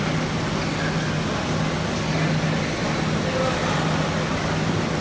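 Steady low hum and room noise of an indoor badminton hall between rallies, with faint distant voices.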